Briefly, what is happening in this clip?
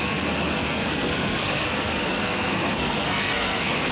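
Steady industrial noise from an induction melting furnace pouring molten metal from its tilted spout into a crane-held ladle.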